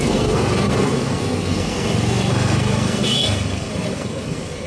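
A motor vehicle's engine rumbling past over street noise, loudest about halfway through and then fading.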